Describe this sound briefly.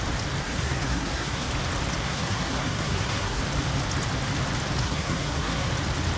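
Steady rain falling on shrubs, a lawn and a wet street.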